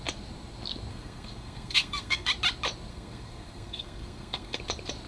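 Kittens scuffling and scrambling while they wrestle: three bursts of quick ticks and scratches. The loudest burst, about eight ticks in under a second, comes about two seconds in.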